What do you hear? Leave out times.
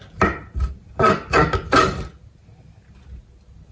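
Kitchen knife chopping on a wooden chopping board.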